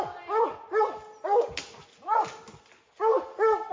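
Redbone coonhound barking treed, the bark that signals a raccoon is up the tree: a steady run of short chop barks, about two a second, with a brief pause a little past the middle.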